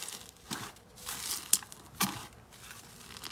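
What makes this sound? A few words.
slime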